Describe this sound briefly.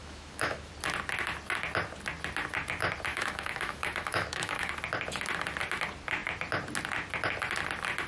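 Fast continuous typing on a GG75 mechanical keyboard with JWK Illusion switches and Aifei doubleshot SA-profile keycaps, modded with PE foam, two layers of tape and its silicone PCB dampening cut out: a dense run of keystrokes.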